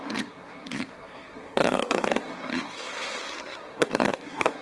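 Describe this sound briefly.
Aerial fireworks bursting: repeated sharp bangs in clusters.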